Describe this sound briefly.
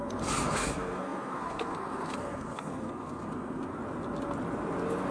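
Mazda RX-8's twin-rotor Wankel engine heard from inside the cabin while the car is driven hard downhill, with tyre and road noise.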